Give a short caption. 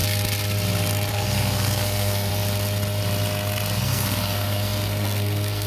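Backpack brush cutter's small petrol engine running steadily at high speed while cutting grass.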